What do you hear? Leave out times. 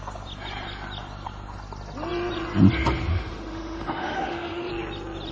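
An animal calling: a few short cries that rise and fall.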